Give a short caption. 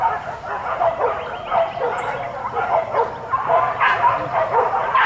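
A pack of hunting dogs barking and yelping without a break, giving chase after a wild boar.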